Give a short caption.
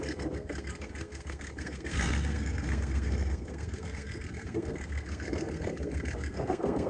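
The boat's 5.7-litre inboard V8 engine running.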